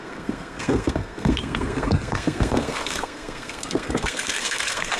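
Water sloshing and splashing with irregular knocks and rustles as the catch of fish is handled at the water's edge.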